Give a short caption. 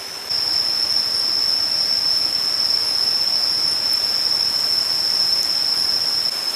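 Steady high-pitched insect trill, unbroken.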